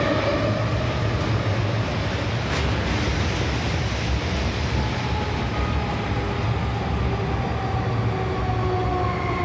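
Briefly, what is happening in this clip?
MTR M-Train electric multiple unit running through an underground tunnel, heard from inside the car: a steady wheel-and-track rumble under the whine of the traction motors.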